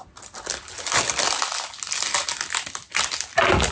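Plastic shrink-wrap crinkling and tearing as it is peeled off a Blu-ray case, in irregular crackles with a louder one about three and a half seconds in.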